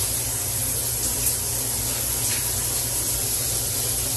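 Steady rushing hiss of background noise, even throughout with no distinct events.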